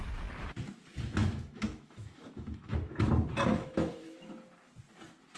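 Irregular knocks and clattering from a wall-hung gas boiler's casing and cupboard being handled, about ten sharp hits over a few seconds, with rustling handling noise close to the microphone.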